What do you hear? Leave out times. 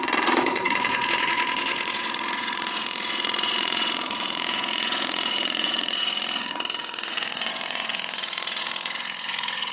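A wood lathe spins a spindle blank while a hand-held gouge cuts along it, giving a steady hiss of cutting wood over the lathe's hum.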